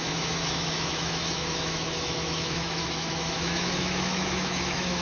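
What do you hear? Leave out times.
Crawler bulldozer's diesel engine running steadily as the machine moves.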